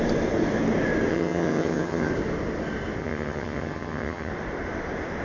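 Steady rushing road noise of a bicycle ride on wet city pavement, with light city traffic.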